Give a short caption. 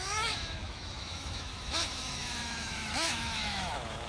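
Nitro RC buggy's small glow-fuel engine revving up and dropping off again and again as the car is driven, its pitch rising and falling with each burst of throttle.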